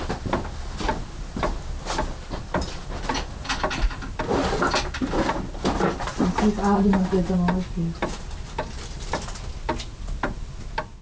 Croft House Museum, Boddam, Dunrossness, Shetland Islands, UK - The old clock ticking on the mantelpiece
This is the sound of the old clock ticking on the mantelpiece in the Croft House Museum. These old clocks were fashionable at one time in Shetland, and you can often hear them ticking away in the background of oral histories from the 1960s and 70s recorded in people's homes. This is just recorded with the onboard microphones of the EDIROL R-09.